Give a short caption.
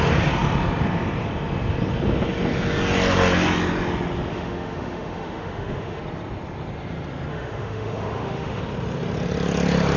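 Long-tail outboard engine of a small boat running at speed, a steady engine drone that swells and fades several times.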